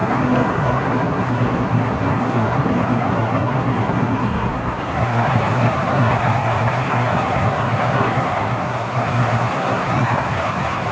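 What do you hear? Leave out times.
Kadıoğlu CKS130D walnut hulling machine running: a steady motor hum under the wash of walnuts tumbling and rubbing against the spinning perforated stainless drum in water spray jets, stripping the green husks off the nuts.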